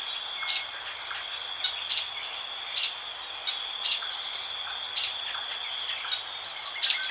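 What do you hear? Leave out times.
Insects trilling steadily at a high pitch.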